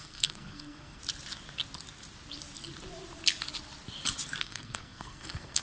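Lay's potato chips crunching: a quick, irregular run of soft, sharp crackles as the crisp chips break apart.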